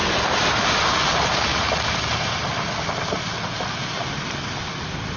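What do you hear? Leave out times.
2009 Scania P420 tipper truck driving past on a wet gravel road.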